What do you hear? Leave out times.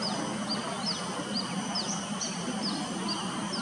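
Birdsong.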